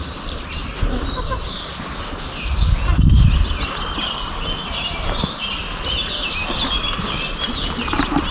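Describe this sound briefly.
Chickens clucking while they peck at freshly scattered grain.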